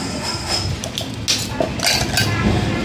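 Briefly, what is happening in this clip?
Scattered clinks and knocks on a stainless steel mixer-grinder jar as curd is squeezed into it from a plastic packet and pieces are dropped in.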